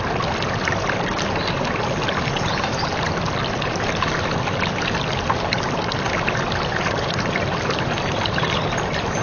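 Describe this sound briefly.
Stream rushing over rocks, a steady, even rush of water, with now and then a brief, faint, high bird chirp.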